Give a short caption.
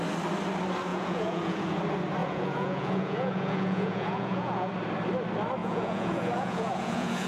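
A field of mini stock race cars, Fox-body Mustangs among them, running together on a short oval: several engines working hard at once, their pitch rising and falling over and over as the cars lap.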